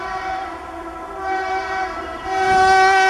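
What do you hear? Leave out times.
Indian Railways electric locomotive's horn sounding long, steady blasts as the train approaches.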